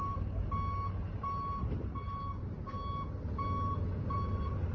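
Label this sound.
backup alarm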